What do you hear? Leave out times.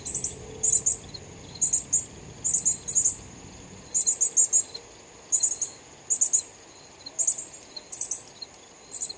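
Insect stridulating.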